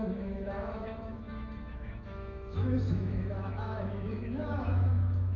Ketagalan Boulevard, Zhongzheng District, Taipei City - cheering
Rock band, The scene of protests, People cheering, Nearby streets are packed with all the people participating in the protest, The number of people participating in protests over Half a million
Binaural recordings, Sony PCM D100 + Soundman OKM II